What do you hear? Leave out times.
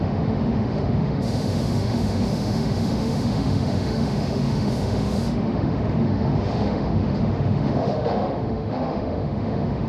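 Paint spray booth's ventilation fans and air flow running: a loud, steady rushing drone, with a higher hiss on top that drops away several times and comes back.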